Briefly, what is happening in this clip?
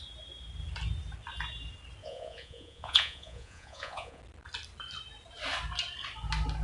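Close-up wet chewing and lip-smacking while eating fried chicken drumsticks, with many short, irregular mouth clicks and smacks.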